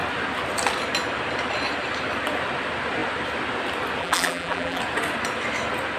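A metal spoon clinking a few times against a glass bowl: twice about a second in, then again around four and five seconds, over a steady hiss.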